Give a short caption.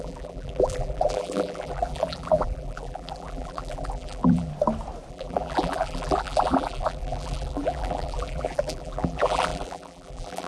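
Lake water splashing and trickling as lake trout fillets are rinsed at the rocky shoreline, with scattered clicks and knocks on the rock.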